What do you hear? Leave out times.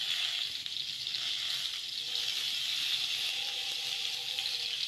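Masala-stuffed brinjals frying in hot mustard oil in a kadhai, a steady even sizzle.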